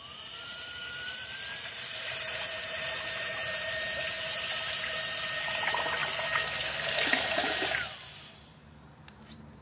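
Homemade trolling motor, an 18-volt Porta-Band bandsaw motor with gear reduction driving a 3D-printed prop through a 2-to-1 90-degree drill adapter, on a 12-volt battery: it spins up with a rising whine, runs steadily while the prop churns the water in the tub, then winds down with a falling whine about seven and a half seconds in. A few faint clicks follow.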